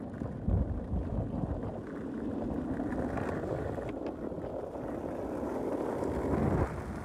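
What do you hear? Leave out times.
Skateboard wheels rolling over rough asphalt: a continuous gritty rumble that swells and fades with the ride.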